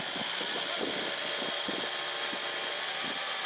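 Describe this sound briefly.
Volkswagen Transporter van's engine revved hard and held high as the van drives forward out of the mud, with a steady loud hiss over it.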